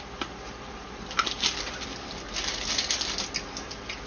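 Hard peanut brittle being bitten and chewed: a sharp crack about half a second in, a few crunches a second later, and a cluster of crunching near the middle.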